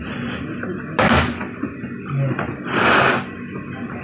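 Latch of a hard plastic drill carrying case snapping open with one sharp click a little over a second in, then a brief rustling scrape around three seconds in as the case is opened.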